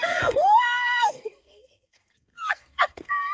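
A female voice screaming in fright: one long high scream about a second long near the start, then a shorter held scream near the end, with a couple of sharp knocks at the very start.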